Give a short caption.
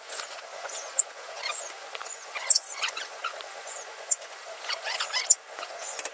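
Irregular sharp metallic clinks and clicks of hand tools, sockets and a breaker bar, handled against each other and the suspension parts, with short high squeaks scattered through.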